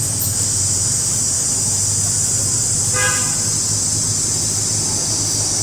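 Steady high-pitched drone of cicadas over a low steady hum, with one brief horn-like toot about halfway through.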